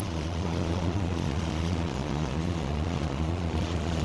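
Steady low rumble of tyres, engine and wind heard inside a car's cabin while cruising at highway speed.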